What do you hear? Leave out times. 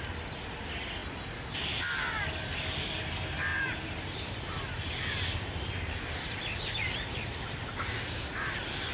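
Crows cawing among other bird calls.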